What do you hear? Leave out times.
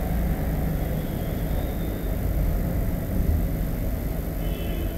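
Steady low background rumble of microphone room noise.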